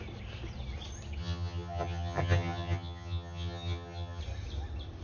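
Steady low rumble of outdoor background noise with faint bird chirps. A few light clicks and rubbing sounds about two seconds in, from a rubber vacuum hose being worked onto the PCV valve by hand.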